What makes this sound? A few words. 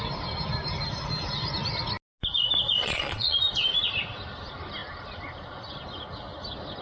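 songbirds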